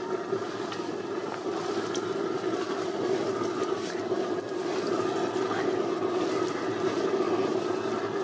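Steady roar of a lit tandoor's fire, heard from over the oven's open mouth as naan dough is pressed onto its hot inner wall.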